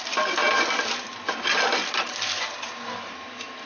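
Plastic food bag crinkling and rustling in two short, loud bursts as noodles are taken out and put into a frying pan, over a faint steady high tone.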